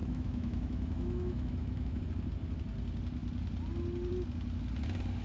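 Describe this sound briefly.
Motorcycle engine running under way, its pitch rising and falling several times as the throttle is opened and closed, over a steady low rumble.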